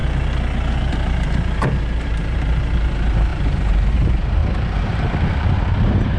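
Open safari jeep driving along a dirt track: steady engine and road rumble, with one sharp knock about one and a half seconds in.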